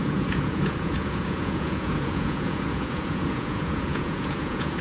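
Heavy rain pouring, heard through an open window: a steady hiss with scattered ticks of drops.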